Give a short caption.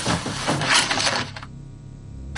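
Small hard objects clattering, clinking and knocking as hands rummage through a dresser drawer.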